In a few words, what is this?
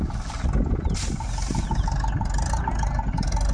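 tractor engine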